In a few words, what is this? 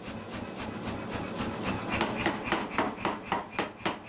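power hammer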